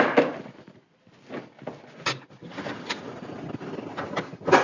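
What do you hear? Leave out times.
Clicks, knocks and scraping as an 8 mm screw is worked into a stiff plastic bumper at the front wheel well.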